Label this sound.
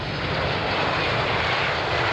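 jet airliner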